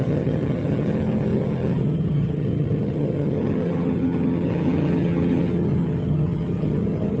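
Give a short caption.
Honda Scoopy FI's single-cylinder engine revved through an SKR aftermarket racing exhaust.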